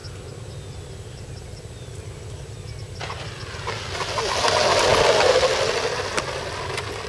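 68 mm electric ducted fan of a radio-controlled model jet rushing past close as the model rolls along the asphalt. It starts suddenly about three seconds in, swells to its loudest about two seconds later, then fades, with scattered small clicks.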